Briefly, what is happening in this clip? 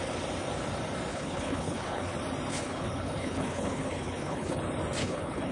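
An aerosol can of Plak cockpit spray hisses steadily as it is sprayed into the gap between a tubeless truck tyre's bead and its steel rim, filling the tyre with flammable propellant that will be lit to pop the bead onto the rim. A steady low hum runs underneath, and three sharp clicks come through.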